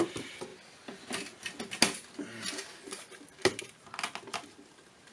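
Boxy metal autopilot modules being lifted out of their rack and set down on top of one another: a string of knocks, clunks and scrapes, the loudest about two and three and a half seconds in.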